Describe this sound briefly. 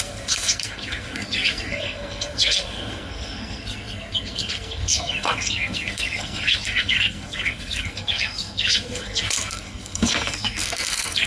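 Plastic candy wrappers crinkling and rustling in the hands as they are handled and torn open, with irregular sharp crackles.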